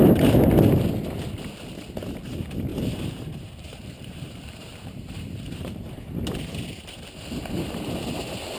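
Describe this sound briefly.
Wind buffeting the microphone of an action camera carried by a skier going downhill, mixed with the hiss of skis sliding over snow.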